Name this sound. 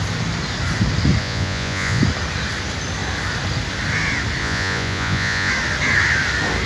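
crow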